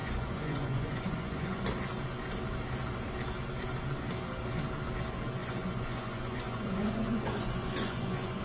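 Light scraping of a small spatula smoothing the edge of a baked cheesecake, with a few soft clicks (one about one and a half seconds in, two near the end), over a steady low hum of room noise.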